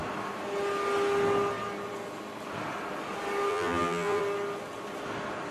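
Large open-die forging press working a glowing steel shaft forging: a steady machine hum that swells and fades twice, with a low thud about four seconds in.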